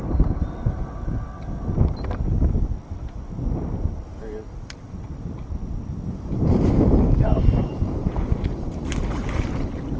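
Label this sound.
wind noise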